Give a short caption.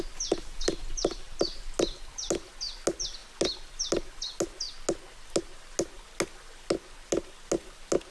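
A coin being hammered edgewise into a tree trunk.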